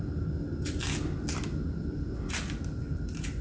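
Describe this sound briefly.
Green banana skin being pried and broken off by hand: scattered small crisp cracks and clicks, about ten in all.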